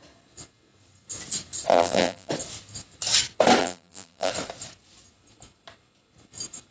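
Metal palette knife clinking and scraping against the cake plate and cream bowl while spreading whipped cream, a quick run of short strokes in the middle, then a few faint ticks near the end.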